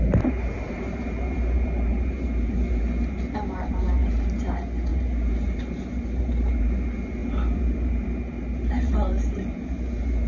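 Steady low rumble of room noise with faint voices in the background, and one sharp click about a third of a second in.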